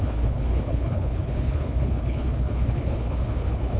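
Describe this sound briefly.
Volvo B9TL double-decker bus under way, heard from the upper deck: its six-cylinder diesel engine running steadily with tyre and road rumble.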